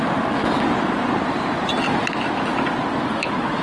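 Steel flathead screwdriver clinking against a car's rear disc-brake caliper as it is levered to push the caliper piston back: a dull knock, then three short ringing metallic clinks, over a steady hiss.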